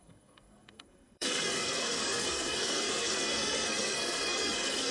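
A few faint clicks over quiet ambience. About a second in, a loud, steady hiss of escaping steam starts abruptly from a standing BR Standard Class 5 4-6-0 steam locomotive, no. 73082.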